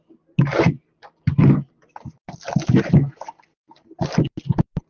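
A cardboard hobby box of 2019 Diamond Kings baseball cards and its wrapped packs being handled: bursts of rustling and crinkling of the wrappers, then a quick run of sharp clicks and taps near the end.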